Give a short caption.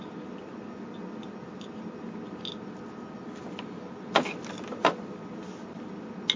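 Metal pick scraping and clicking against a Bakelite capacitor block as old capacitors are pried out of it. There are scattered small clicks.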